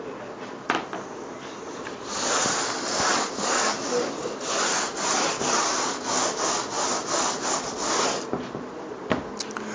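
Eraser rubbed back and forth across a whiteboard, wiping off marker writing in a quick run of strokes lasting about six seconds. A single sharp knock follows shortly after.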